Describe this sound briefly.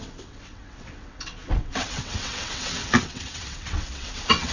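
Cardboard box and packaging rustling and scraping as a vacuum cleaner's extension tube is pulled out of its carton, with a few sharp knocks along the way.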